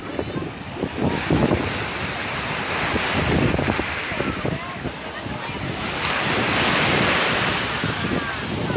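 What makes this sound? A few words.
ocean waves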